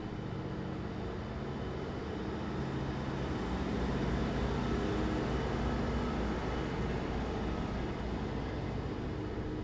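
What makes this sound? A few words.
diesel locomotive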